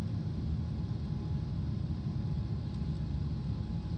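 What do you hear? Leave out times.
Boeing 777 jet engines at takeoff thrust heard from inside the cabin, a loud steady rumble with a faint steady whine during the takeoff roll.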